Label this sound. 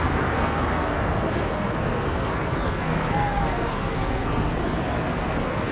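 insect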